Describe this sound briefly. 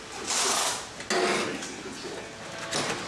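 Metal exhaust pipes clanking and scraping as the diverter section is pushed up and fitted onto the exhaust.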